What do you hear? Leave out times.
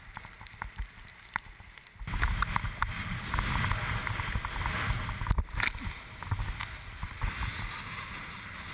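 Wind buffeting a windsurf rig's action camera microphone, with water rushing and spray hissing under a board planing across choppy sea.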